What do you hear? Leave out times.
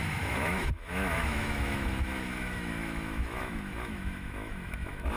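Motocross bike engine revving up and dropping back repeatedly.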